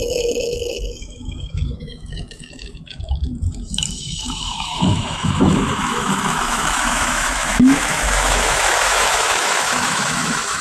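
Cola poured from a plastic bottle into a mug close to the microphone, starting about three and a half seconds in, then the carbonation fizzing and crackling in the mug. A sharp tap a little past the middle of the pour.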